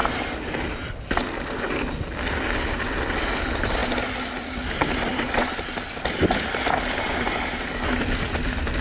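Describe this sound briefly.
Mountain bike riding fast down a rough dirt trail: continuous rattle and tyre noise over the ground with scattered knocks, under heavy wind rumble.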